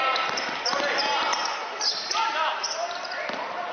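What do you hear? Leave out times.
Sounds of a youth basketball game in a reverberant gym: the ball bouncing on the court, sneakers squeaking on the floor, and players' voices calling out.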